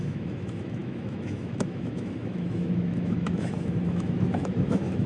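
Small handling noises as a rubber hose is worked off a metal pipe nipple on a Honda Navi's engine, with one sharp click about one and a half seconds in and a few fainter ones later, over a steady low hum.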